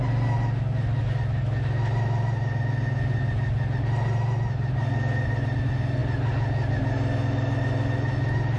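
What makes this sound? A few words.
race car engine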